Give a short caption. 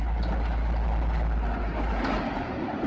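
Diesel engine of a light dump truck running high and steady to drive the hydraulic hoist as the tipper bed rises.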